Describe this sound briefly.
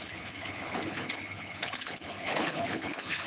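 Semi-automatic box strapping machine running with a steady hum, broken by several sharp clacks and knocks from its strap feed and sealing head.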